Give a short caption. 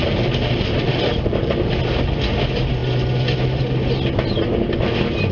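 Rally car engine heard from inside the cabin, pulling hard through the gears: its pitch climbs and drops back at each shift, again and again. Under it runs a steady rush of tyre and gravel noise from the loose road surface.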